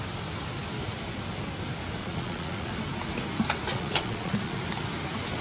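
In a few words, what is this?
ambience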